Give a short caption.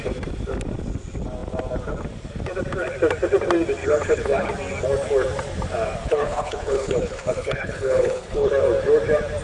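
Indistinct voices talking over a steady low background rumble.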